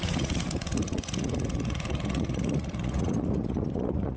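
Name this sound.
go-kart engine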